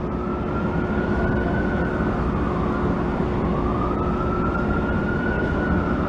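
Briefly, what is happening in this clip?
A siren wailing.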